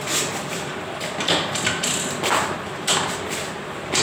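Bajaj Platina motorcycle's gear shifter and gearbox clicking as it is shifted up into fourth gear: about five sharp mechanical clicks and knocks, roughly one a second.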